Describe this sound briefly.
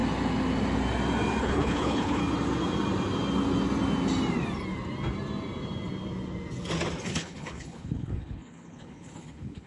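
Automated side-loader garbage truck at work.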